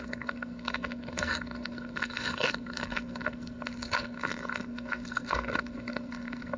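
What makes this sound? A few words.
card pack wrapper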